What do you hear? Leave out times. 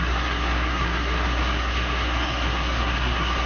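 Diesel machinery running steadily in a yacht's engine room: a constant, unchanging drone.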